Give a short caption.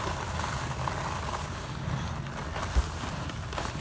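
Dry concrete mix pouring out of an 80 lb bag into a post hole.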